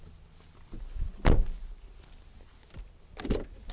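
The rear door of a 2023 Volvo XC40 being shut with one heavy thump about one and a half seconds in, then latch clicks and knocks near the end as the front door is opened.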